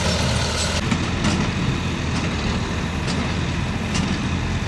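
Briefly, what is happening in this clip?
Farm tractor engines running steadily, with small clicks over the drone.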